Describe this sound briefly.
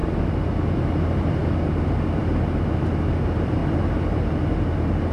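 Steady cabin noise of a Boeing 737-800 in flight, heard from inside the cabin: a constant low hum from its CFM56-7B turbofan engines under a rushing sound of airflow.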